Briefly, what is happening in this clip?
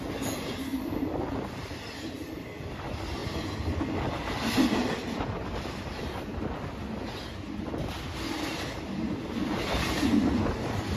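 Double-stack container well cars of a long Union Pacific freight train rolling past at speed: a steady rumble with repeated clicking of wheels over rail joints, swelling and easing as the cars go by.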